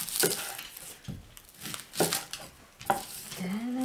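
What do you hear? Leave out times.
Chef's knife cutting an onion on a wooden cutting board: a string of separate crunching chops and knocks.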